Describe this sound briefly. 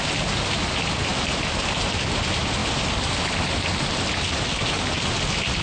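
Heavy rain falling steadily on a paved street and sidewalk: a dense even hiss with the fine patter of individual drops.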